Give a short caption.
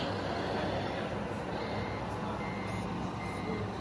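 Scale RC truck's sound module playing a reversing beeper.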